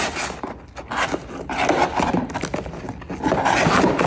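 Plastic-sleeved trading cards rustling and scraping against each other and the cardboard box as a stack is handled, with a couple of light clicks.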